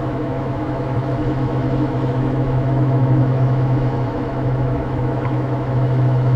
Latvia, Jurmala, in a pipe found in sea
some pipe in sea and I could not resist a desire to put microphones inside
Jūrmala, Latvia, 15 August 2012